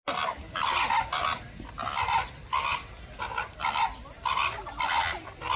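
A flock of flamingos honking: loud, goose-like calls in quick succession, two or three a second, the group calling that goes with their marching courtship display.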